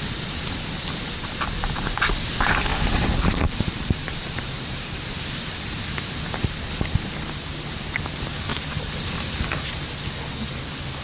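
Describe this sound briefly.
Outdoor ambience in tall weeds.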